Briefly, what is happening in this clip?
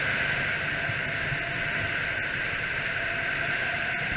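Go-kart driving on an indoor track, heard as a steady hiss with a constant high whine; no clear rise or fall in engine pitch.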